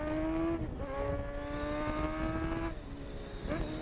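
Kawasaki Z1000's inline-four engine at full throttle, its pitch climbing steadily, a quick upshift about a second in, then climbing again until the throttle closes about three seconds in and it settles to a lower, steady note. Wind rushes over the microphone.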